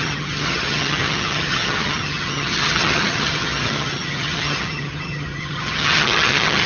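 Supply ship Towada's engines running as a low, steady rumble while she passes, under a hiss of wind and water that swells about six seconds in.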